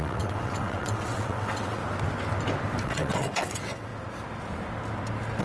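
Lid of a diamond-plate metal trailer tongue box being unlatched and opened, with a short cluster of sharp knocks about three seconds in, over a steady rushing background noise.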